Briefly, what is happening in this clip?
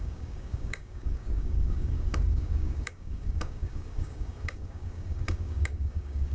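Computer mouse clicking, about twenty sharp single clicks at irregular intervals, over a steady low rumble.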